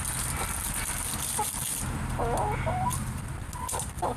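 Hens clucking softly a few times while pecking food from a hand, with one sharp click near the end.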